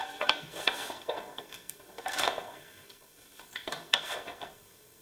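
Plastic parts of a hand-crank vegetable spiralizer clicking and knocking as the machine and the cut zucchini are handled: scattered, irregular sharp clicks, with a quieter stretch just past the middle.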